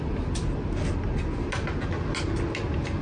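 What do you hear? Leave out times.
Scattered, irregular small clicks and taps of e-bike parts being handled and fitted during assembly, with a few louder knocks.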